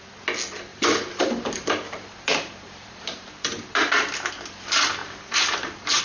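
Hand socket ratchet clicking in short, irregular runs, starting about half a second in, as the bolts of a washing machine's concrete counterweight are tightened by hand.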